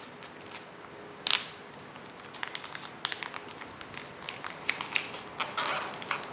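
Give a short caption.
A sheet of paper being folded and creased by hand on a stone slab: scattered crinkles and sharp crackles.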